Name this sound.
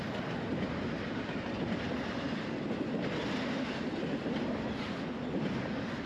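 freight train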